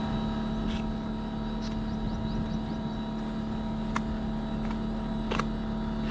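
LG inverter split AC outdoor unit running at full speed with a steady hum during a pump-down: the small liquid valve is shut and the compressor is drawing the refrigerant back into the outdoor unit. Several sharp metal clicks come from the hex key working the service valve.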